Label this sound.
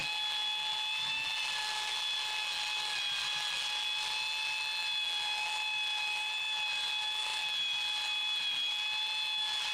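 belt sander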